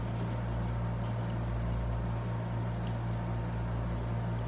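Window air conditioner running with a steady low hum.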